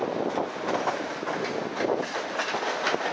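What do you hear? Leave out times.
Electric suburban train (elektrichka) running along the track: a steady rolling rumble of wheels on rail, with frequent sharp clacks as the wheels pass over rail joints and switches.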